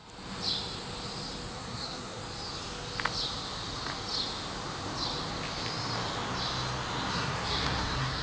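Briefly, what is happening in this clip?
Outdoor city ambience.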